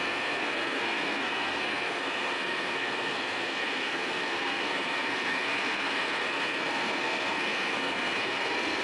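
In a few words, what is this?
freight train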